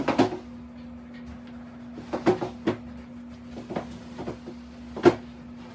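Furniture being shifted across a tile floor: a series of knocks and bumps from a coffee table and a foam cushion block, the loudest about five seconds in, over a steady low hum.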